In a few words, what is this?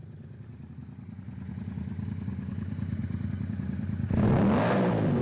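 motorcycle exhaust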